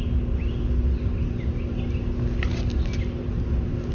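Sulcata tortoise biting and chewing raw pumpkin, with a couple of short crunches a little past halfway. Birds chirp repeatedly in the background over a steady low hum.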